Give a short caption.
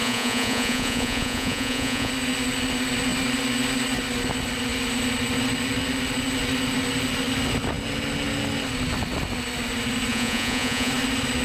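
Electric hexacopter's brushless motors and propellers heard from on board: a loud, steady drone whose pitch wavers slightly with throttle.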